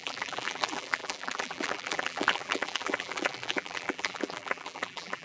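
Audience applauding with hand claps. The clapping starts suddenly, is densest about two to three seconds in, and thins out near the end.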